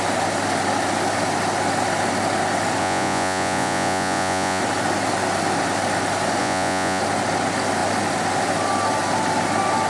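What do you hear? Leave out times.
MÁV class V43 electric locomotive standing with its electrical equipment humming steadily.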